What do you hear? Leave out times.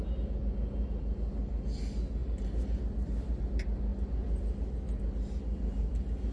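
Idling car engine and surrounding motorbike and auto-rickshaw traffic heard from inside the car's cabin while stopped in a jam: a steady low rumble with a faint steady hum.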